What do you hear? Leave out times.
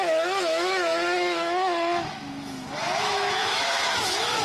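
High-revving engines of car-cross buggies racing on a loose gravel stage, the pitch rising and falling quickly as the throttle is worked.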